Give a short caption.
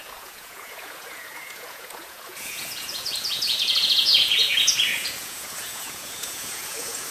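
Small hand saw cutting through a dry dead branch in quick back-and-forth strokes. The strokes come in bursts.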